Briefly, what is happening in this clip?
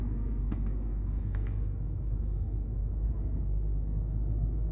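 Toyota Land Cruiser 200 series V8 engine running in low range (L4) with the gearbox in drive, a steady low rumble.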